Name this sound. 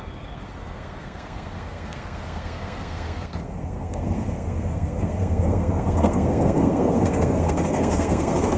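diesel train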